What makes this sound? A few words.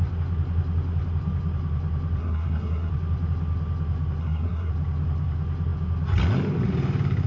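car exhaust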